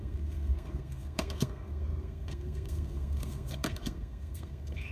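Thick cardstock playing cards being slid off the front of a deck one at a time, giving a few faint, sharp clicks, some in quick pairs.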